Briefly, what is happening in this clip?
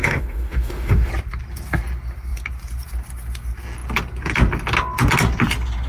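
Scattered clicks and knocks of hands working in a truck cab: keys jangling on the dashboard and controls and wiring being handled.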